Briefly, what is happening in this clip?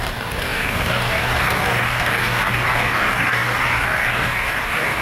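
Audience applauding.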